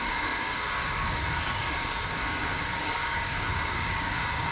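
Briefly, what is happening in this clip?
Fountain running: a steady mechanical whine with several constant high tones over an even hiss.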